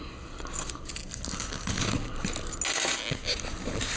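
Hands handling a cardboard subscription box and its packaging, with light rustling and a few sharp knocks and clicks, the strongest about two and three seconds in.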